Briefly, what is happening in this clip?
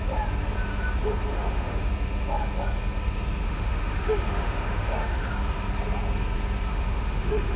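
Dense ambient drone.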